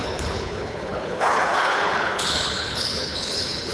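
Basketball game sounds in a large gym: players' and spectators' voices echoing and a basketball bouncing on the hardwood. The noise gets louder about one and a half seconds in, and short high sneaker squeaks follow as the players scramble for the rebound.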